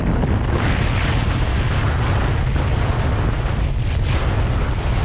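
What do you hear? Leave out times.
Wind rumbling loudly on the microphone of a snowboarder's camera while riding downhill, over an uneven hiss of the snowboard sliding through fresh snow.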